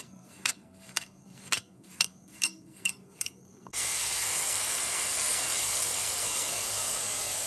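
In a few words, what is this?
water spray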